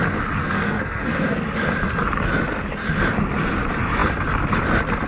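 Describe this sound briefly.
Mountain bike riding over a dirt singletrack: tyre rumble and the bike rattling over bumps, with wind buffeting the microphone.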